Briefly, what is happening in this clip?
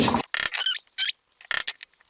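Handling noises as button snap parts are fitted into the stitched sanitizer holder.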